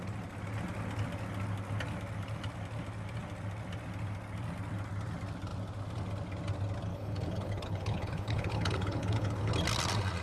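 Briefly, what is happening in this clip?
Ford tractor's flathead V8 engine idling steadily.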